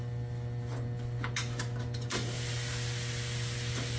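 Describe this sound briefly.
Irregular sharp clicks and knocks as Dzus quarter-turn fasteners are pushed into their springs and turned to lock a door skin onto a UTV door frame, over a steady low hum.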